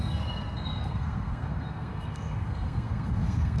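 Low, unsteady outdoor background rumble, with a few faint thin high whistles.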